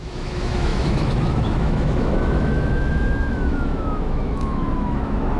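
A distant siren wailing, one slow rise and fall in pitch, over a steady low rumble.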